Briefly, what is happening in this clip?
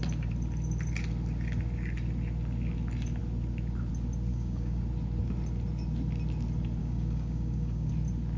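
A cat eating from a ceramic bowl, with soft chewing and small scattered clicks and licks over a steady low hum.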